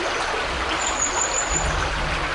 river Alzette flowing, heard under the brigde
(Sony PCM D50)